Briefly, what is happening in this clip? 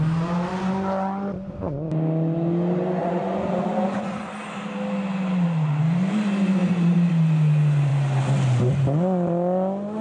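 Rally car engine at full throttle, its pitch climbing and falling again and again as it revs up, shifts and lifts for the bends.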